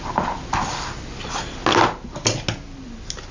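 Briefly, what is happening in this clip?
Large steel scissors cutting a small piece of thin card: scattered snips and short scrapes with pauses between.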